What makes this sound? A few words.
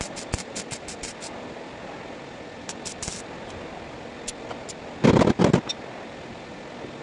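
welder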